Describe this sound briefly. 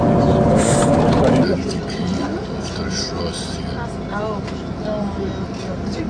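A coach's engine and road noise heard from inside the passenger cabin.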